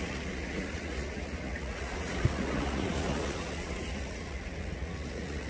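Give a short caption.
Wind buffeting the microphone over the steady wash of sea water.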